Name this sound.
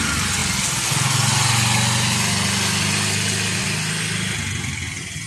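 motorcycle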